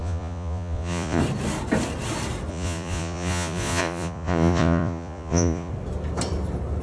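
Grill brush scrubbing the grates of a gas barbecue grill in a run of rasping strokes, clearing dirt off them, with a few sharp knocks of the brush against the grill. The scrubbing stops about two-thirds of the way through, leaving only a couple of knocks.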